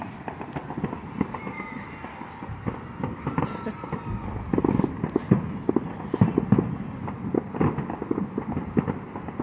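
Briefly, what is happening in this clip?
Neighborhood consumer fireworks and firecrackers going off all around.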